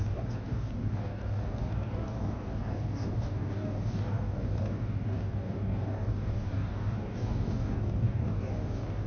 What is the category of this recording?
Soundscapes > Indoors